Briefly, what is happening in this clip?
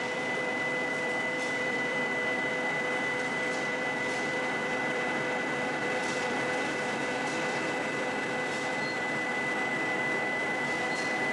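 Cold-rolled rebar production line machinery running: a steady whine from electric motors and drives, with a constant high tone over it and a few faint metallic clicks.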